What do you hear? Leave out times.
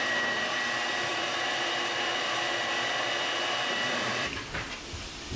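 Handheld electric mixer running with a steady whine while its beaters whisk flour into a pancake batter.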